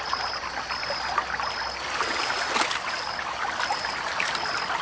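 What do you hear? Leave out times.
River water running and trickling over rocks, with a steady spatter of small gurgles and splashes.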